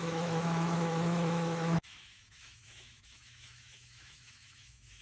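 Electric random orbital sander running on walnut, a steady motor hum over sanding hiss, as a bowtie inlay is sanded flush. About two seconds in the sound cuts off abruptly, leaving only faint low noise.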